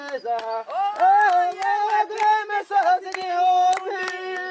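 Singing in Kinyarwanda, voices holding long, wavering notes over a regular beat of sharp strikes about three a second.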